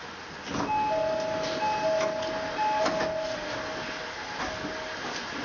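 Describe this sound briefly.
Railway train sounds at a station platform.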